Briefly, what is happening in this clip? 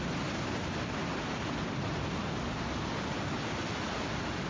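Surf washing up a sandy beach, small waves breaking and running up the shore, with some wind on the microphone.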